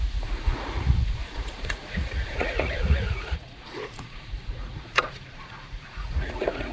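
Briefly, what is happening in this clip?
Sound of fishing from a kayak: wind rumbling on the microphone and water against the hull, with scattered clicks and knocks from handling the rod, baitcasting reel and gear.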